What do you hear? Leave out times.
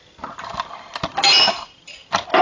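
Dishes and cutlery clinking and knocking as they are handled.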